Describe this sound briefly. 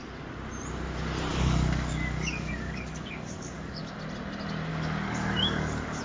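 Many caged songbirds chirping and calling together in short, sharp notes and trills. Passing road traffic swells and fades underneath several times.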